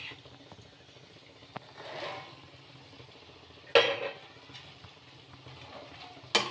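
Chopped flat-bean pods tipped into a kadhai of frying potatoes, then a slotted spatula scraping and knocking against the pan as they are stirred, with two sharp clanks about three and a half and six seconds in.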